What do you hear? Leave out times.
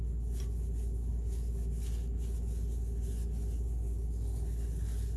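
A steady low hum throughout, with faint rubbing and small clicks as hands wipe and handle parts of a sewing machine.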